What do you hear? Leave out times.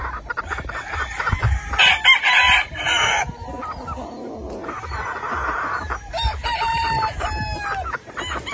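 Several gamefowl roosters crowing in turn.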